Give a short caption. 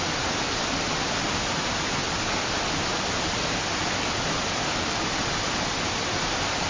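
Fast whitewater of the Stroudwater River rushing over and around boulders close by, with a waterfall spilling over a dam just upstream: a loud, steady rush of water that does not change.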